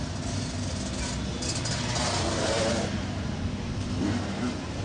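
Motocross dirt bike engines running on the track. About two seconds in, one bike revs up and down.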